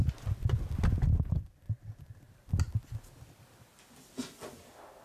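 Irregular low thumps and rumbling of a handheld camera being carried and handled, most of them in the first second and a half, with one more thump a little before three seconds as it is set down on the floor.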